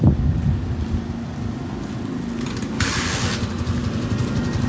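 A motor vehicle engine running steadily with a low rumble, with a short hiss about three seconds in.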